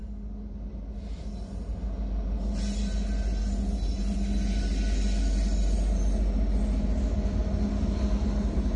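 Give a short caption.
Norfolk Southern freight train going by close at hand.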